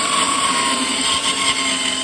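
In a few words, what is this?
power saw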